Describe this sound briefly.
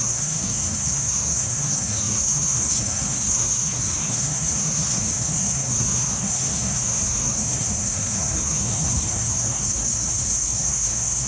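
A steady, high-pitched insect drone that wavers slightly, over a constant low rumble, with a few faint rustles of dry leaves.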